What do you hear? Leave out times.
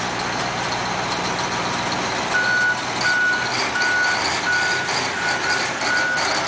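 Caterpillar 988B wheel loader's diesel engine running under load.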